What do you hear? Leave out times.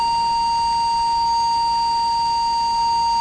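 Steady, unbroken test tone just under 1 kHz from a Korg TM-50 tuner's tone generator, used as the audio that modulates a CB radio's transmitter while its FM deviation is being set.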